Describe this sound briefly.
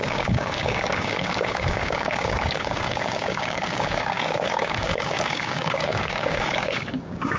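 Water pouring in a thin stream onto loose, freshly dug soil around a newly planted sapling, splashing and trickling.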